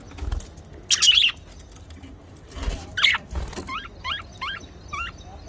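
Small parrots chirping: a loud shrill chirp about half a second in and another around two and a half seconds in, then four short rising-and-falling calls in quick succession. A few dull low bumps sound underneath.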